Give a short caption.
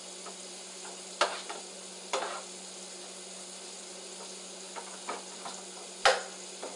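Food sizzling steadily in a frying pan on the stove burner, with a spatula clacking against the pan now and then as it is stirred.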